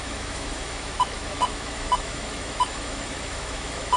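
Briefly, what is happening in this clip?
Bosch alarm touchscreen keypad giving a short beep at each key tap, about ten beeps at uneven spacing as a passcode and menu keys are pressed, over a steady low hum.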